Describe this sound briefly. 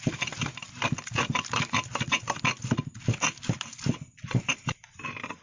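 Stone pestle pounding and grinding a wet spice paste in a stone mortar.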